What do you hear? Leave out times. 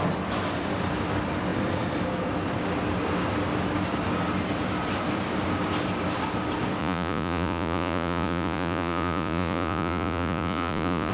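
Cat 345CL hydraulic excavator working under load as it digs blasted rock: a steady engine and hydraulic drone with a faint whine that comes and goes, and occasional clanks of rock against the bucket.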